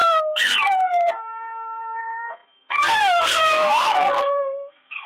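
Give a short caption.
Small dog howling over and over, about nine long drawn-out howls, each sliding down in pitch and separated by short breaths.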